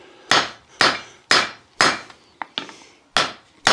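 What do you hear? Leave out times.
Blacksmith's hand hammer striking hot steel flat bar on an anvil, partly through a Smithing Magician fullering tool sitting on the anvil, to set in shoulders.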